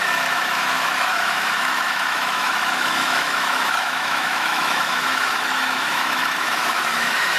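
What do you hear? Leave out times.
Cordless drill with a socket driving a half-inch lag bolt into a wooden beam.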